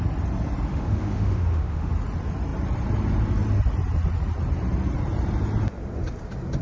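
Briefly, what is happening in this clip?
Lifted pickup truck driving slowly through deep snow: a steady low engine rumble with its tyres working through the snow.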